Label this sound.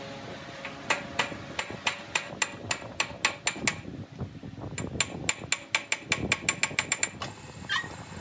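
lathe chuck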